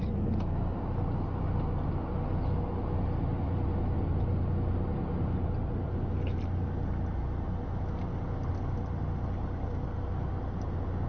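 A fishing boat's engine running with a steady low hum, with a few faint clicks partway through.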